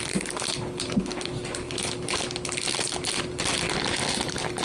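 Crinkling of a thin plastic packaging bag being handled around a squishy toy, in irregular crackles, loudest near the start and again about four seconds in.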